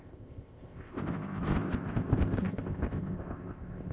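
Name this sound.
thunderstorm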